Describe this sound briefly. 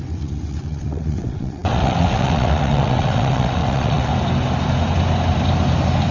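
Combine harvester running steadily as it cuts wheat, a low engine hum.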